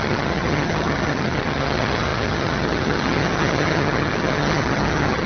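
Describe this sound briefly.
Wind rushing over the onboard camera's microphone on an RC glider in flight: a loud, steady rush of noise that rises and falls a little with the airspeed.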